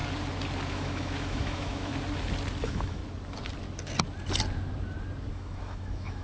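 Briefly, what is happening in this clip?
A steady low rumble.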